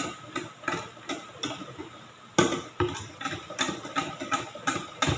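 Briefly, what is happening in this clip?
Wire whisk beating a batter of eggs, sugar and oil in a stainless steel mixing bowl.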